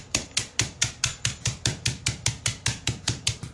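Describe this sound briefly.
A hammer pounding coffee beans in a zip-top plastic bag on a concrete floor, crushing them.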